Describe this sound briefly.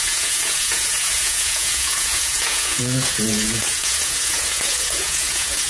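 Meat sizzling on an electric tabletop grill plate: a steady frying hiss with occasional sharp pops.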